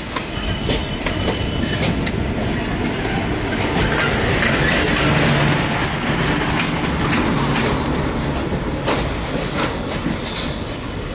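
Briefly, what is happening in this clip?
Trains passing on adjacent tracks: steady rumble and clatter of wheels over rail joints.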